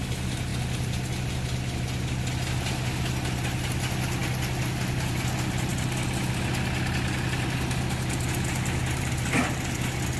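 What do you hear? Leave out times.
Tractor engine running steadily under load, driving a Gill paddy thresher whose drum spins as straw is thrown out in a steady rush.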